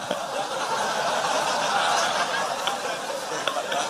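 Audience laughing and chattering at a joke, a steady murmur of many voices.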